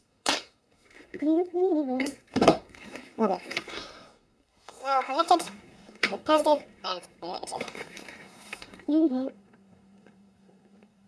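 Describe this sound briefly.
Short clicks, knocks and rustles of a plastic vacuum cleaner housing and its wiring being handled on a table.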